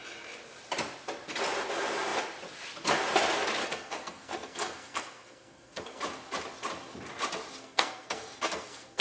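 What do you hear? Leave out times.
Epson WorkForce WF-7710 inkjet printer running a color copy.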